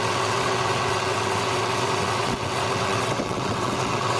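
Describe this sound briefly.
A 1997 GMC C7500 digger derrick truck's engine runs steadily while the boom's hydraulics are worked.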